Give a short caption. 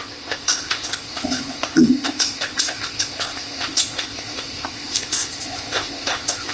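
Close-miked hand-eating of mutton biryani: scattered sharp clicks and smacks from fingers working the rice on the plate and from the mouth as she chews. A steady high-pitched whine sits underneath.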